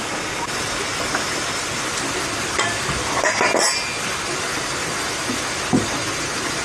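Sharp metal clinks and taps of hand tools and loose engine parts against the cast cylinder head of an air-cooled diesel engine being taken apart. There is one clink about two and a half seconds in, a quick run of clinks around four seconds, and two more near the end, over a steady background hiss.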